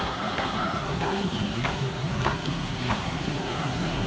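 Footsteps of a person walking on a thin layer of snow over a driveway, a steady pace of under two steps a second.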